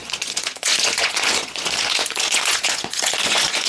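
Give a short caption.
Clear plastic shrink-wrap crinkling as it is pulled off a small pack of cards.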